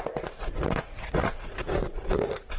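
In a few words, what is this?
chewing ice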